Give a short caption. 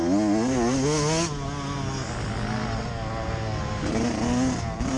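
Yamaha YZ125's two-stroke single-cylinder engine revving hard and easing off as the bike races a motocross track.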